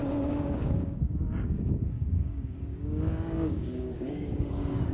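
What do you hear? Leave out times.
HRC twin-turbo V6 of a Honda Ridgeline trophy truck running hard at racing speed over a heavy low rumble.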